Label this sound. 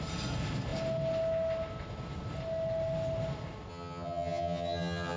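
train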